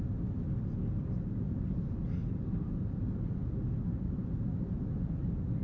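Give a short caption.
Steady low roar of airliner cabin noise inside an Airbus A380, engine and airflow noise at an even level without change.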